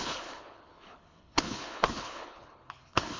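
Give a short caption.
Pistol gunfire from other stages of a practical shooting match: a steady run of sharp cracks, often in quick pairs and short strings, each trailing off in echo.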